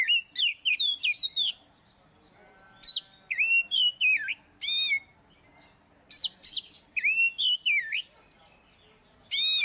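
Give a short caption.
Oriental magpie-robin of the white-bellied 'kacer poci' form singing loudly.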